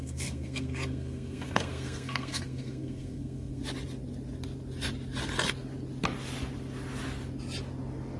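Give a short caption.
Cardboard mold strips scraping and clicking as they are pulled out of hardened geopolymer, with scattered short scrapes over a steady low hum.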